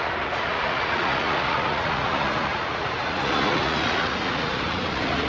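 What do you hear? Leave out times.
Twin turbofan jet engines of an Air Force C-20 (Gulfstream III) rolling along the runway after landing.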